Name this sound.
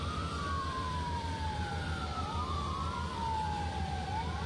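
siren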